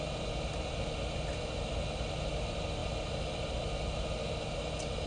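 Steady workbench background: a constant low machine-like hum with an even hiss, and a faint small tick about four and a half seconds in.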